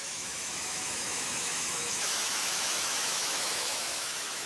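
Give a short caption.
Fighter jet's engines on an aircraft carrier flight deck during a launch.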